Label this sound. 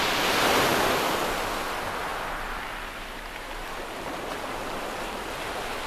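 waves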